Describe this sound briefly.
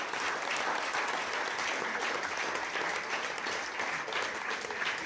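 Audience applauding, many people clapping steadily together.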